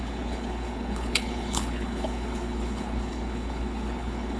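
Three small sharp clicks or crunches, the loudest about one and a half seconds in, over a steady low hum.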